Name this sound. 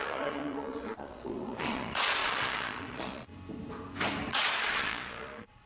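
baseball bat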